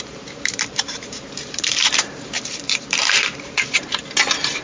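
Silver foil wrapper being peeled and crumpled off a Kinder Surprise chocolate egg: irregular crinkling and crackling in short clusters.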